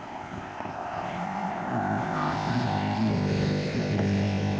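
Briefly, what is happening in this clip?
Street traffic.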